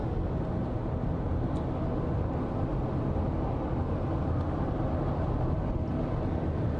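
Steady engine and road noise inside a car's cabin while driving, deep and unbroken.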